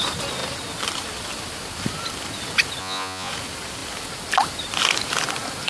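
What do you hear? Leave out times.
Small birds, red-vented bulbuls among them, bathing in a shallow pool: scattered short sharp chirps and clicks with faint high call notes.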